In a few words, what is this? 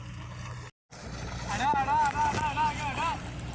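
people shouting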